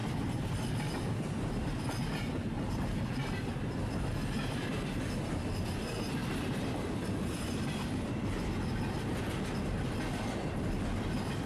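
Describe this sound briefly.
Double-stack intermodal container cars of a freight train rolling past at speed: a loud, steady rumble of steel wheels on rail.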